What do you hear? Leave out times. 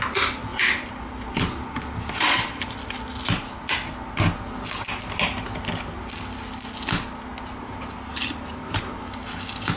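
Irregular sharp clicks and taps of metal tweezers and a prying tool on a smartphone's loudspeaker module and frame as the module is pried loose and lifted out.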